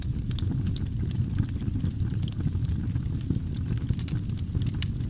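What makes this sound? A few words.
crackling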